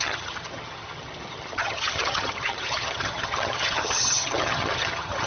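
Water splashing and trickling around an angler wading in a stream, with two brief airy swishes about a second and a half apart near the end, typical of a fly line being whipped forward and back in an overhead cast.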